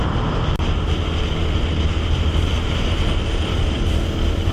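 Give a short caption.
Honda VTR1000 V-twin motorcycle engine running at road speed under a steady rush of wind noise.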